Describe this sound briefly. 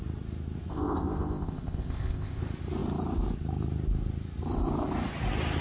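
Black-and-white domestic cat purring steadily right at the microphone, the purr swelling and easing in a regular rhythm with its breaths.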